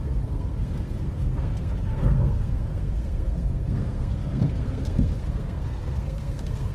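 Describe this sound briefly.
Cabin noise of a small Toyota hatchback on the move: a steady low rumble of engine and road noise, with tyre hiss from the wet road.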